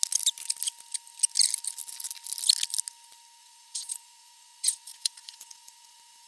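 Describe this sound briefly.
Hands handling wires and small parts at a workbench: scattered clicks, rustles and light clatters in clusters, over a faint steady high-pitched tone.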